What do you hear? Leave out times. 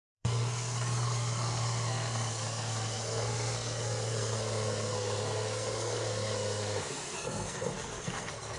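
Tractor engines running loud in several clips cut one after another.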